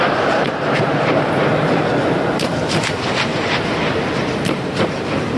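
Several sharp claps ringing out and echoing under the vast stone dome of Gol Gumbaz, over a steady din of reverberating crowd noise.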